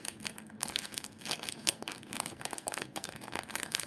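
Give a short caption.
Foil booster-pack wrapper crinkling and crackling in irregular bursts as it is handled and torn open, with brief lulls between handlings.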